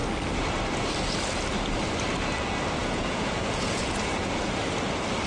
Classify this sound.
Soundscapes > Nature